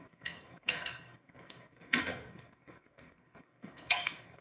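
Irregular metallic clinks and knocks of a cast-iron pot's wire bale against an iron S-hook and fireplace crane as the pot is hung over the fire, with the loudest clank about four seconds in.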